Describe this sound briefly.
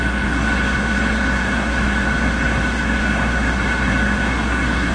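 Steady electrical hum with a thin high whine over it, from running aquarium equipment.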